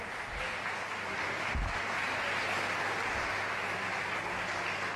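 Boxing crowd cheering and clapping, a steady dense noise, with one dull thump about two seconds in.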